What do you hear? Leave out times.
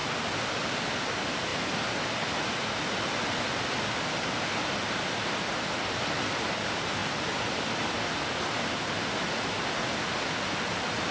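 Waterfall pouring into a rocky pool and creek: a steady, even rush of water, strongest in the hiss range, holding the same level throughout.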